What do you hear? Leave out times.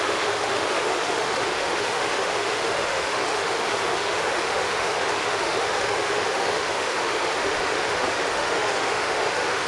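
Mountain stream rushing and splashing over rocks, a steady rush of water.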